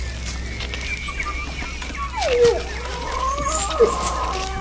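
Dog whining: several drawn-out high calls, some held and some sliding down in pitch. Faint crackle of a plastic sheet under a fish being handled.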